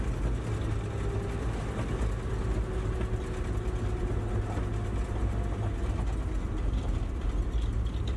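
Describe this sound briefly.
Cab interior noise of a 1972 Dodge D100 pickup on the move: the engine running and road noise, loud and steady, with a faint whine now and then.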